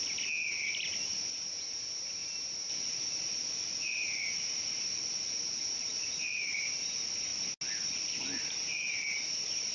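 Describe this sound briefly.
Steady high-pitched insect drone from bush wildlife.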